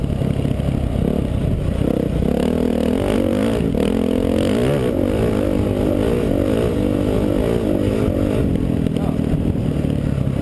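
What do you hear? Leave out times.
Dirt bike engine under load as the bike is ridden across open ground, its note rising and falling with throttle and gear changes.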